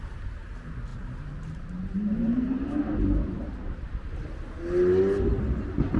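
Road traffic on a busy city avenue: a steady low rumble, with a vehicle engine accelerating past, its pitch rising, about two seconds in, and a second, louder one about five seconds in.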